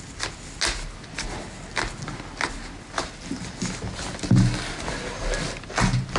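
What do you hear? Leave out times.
Feathers being plucked by hand from a dead tawny owl: a series of short, irregular rustling ticks.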